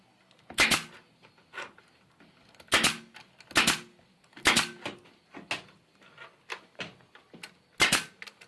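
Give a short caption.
Pneumatic staple gun firing staples through chicken wire into a wooden frame.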